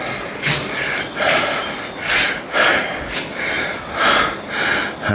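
A man's quick, audible breathing close to the microphone, a short puff about every half second to second, with a brief falling voiced sound near the end.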